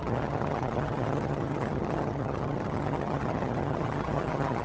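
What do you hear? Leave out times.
Steady rush of wind and road noise on the microphone of a moving car, a loud even rumble with no breaks.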